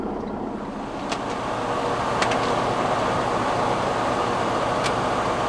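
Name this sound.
truck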